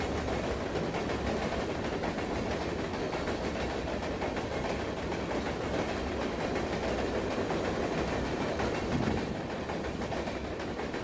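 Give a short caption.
CSX freight train's open-top hopper cars rolling past, steel wheels clattering over the rails and interlocking switches. The noise holds steady.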